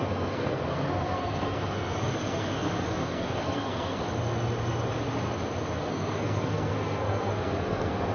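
Radio-controlled scale model truck crane driving: steady mechanical running noise with a low hum, over the general noise of an exhibition hall.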